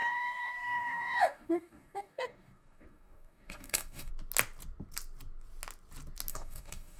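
A high-pitched, held squeal of delight for about a second and a half, with a few short vocal sounds after it. About halfway through, thick clear slime starts being pressed and squished between the fingers, giving rapid clicking and crackling snaps.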